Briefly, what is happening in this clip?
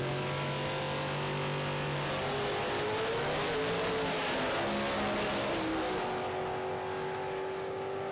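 Two Super Stock drag cars, a Chevy Cobalt and a mid-1950s Chevrolet, launching from the starting line at full throttle. An engine holds a steady note on the line.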